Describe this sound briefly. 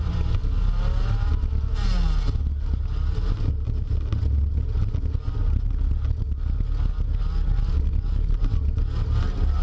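Speedway derby car's engine heard from inside the car, revving up and falling back again and again over a heavy steady rumble, with occasional knocks and rattles.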